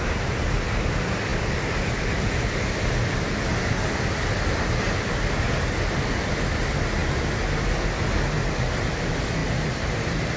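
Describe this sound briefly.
Rifle Falls waterfall heard close up from behind the falling curtain of water.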